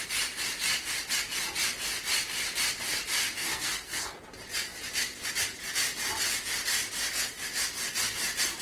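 Hand wire brush scrubbing a rough stone wall in rapid back-and-forth strokes, about four a second, clearing leftover plaster off the stones. The strokes stop briefly about four seconds in, then carry on.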